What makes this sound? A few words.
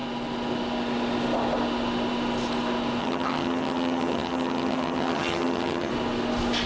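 milling machine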